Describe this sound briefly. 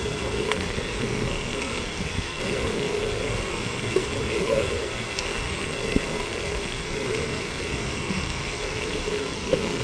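Steady, muffled water noise as picked up by a submerged camera, with scattered faint clicks and taps.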